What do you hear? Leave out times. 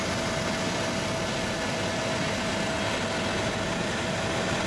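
Helicopter cabin noise in flight.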